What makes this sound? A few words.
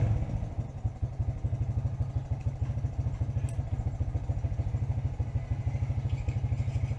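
engine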